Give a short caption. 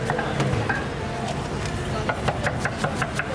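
Cleaver chopping a guava into slices on a wooden cutting board.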